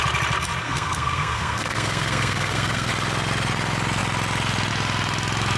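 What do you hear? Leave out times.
The single-cylinder 15 hp Lifan engine of a homemade four-wheel-drive mini-tractor running under load with a rapid, even exhaust beat as the tractor climbs a snowy slope.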